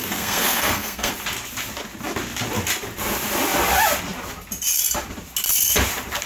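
Gift wrapping paper rustling and crinkling in irregular bursts as it is folded and pressed around a large cardboard toy box.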